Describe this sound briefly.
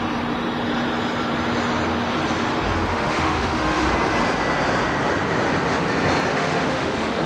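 Jet engines of an Airbus A320-family airliner running steadily at taxi power, a continuous jet whine.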